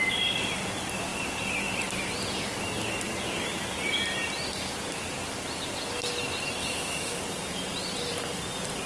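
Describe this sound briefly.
Several songbirds chirping and whistling over a steady outdoor background hiss.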